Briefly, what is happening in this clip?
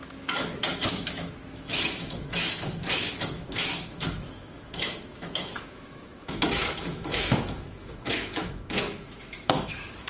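Ratchet spanner with a 17mm socket driving in an M10 bolt on a steel shelter frame.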